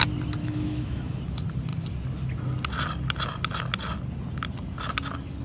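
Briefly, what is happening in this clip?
Metal parts of an angle grinder being handled and fitted by hand: scattered clicks, light knocks and scrapes of the gear housing against the motor housing and the cardboard.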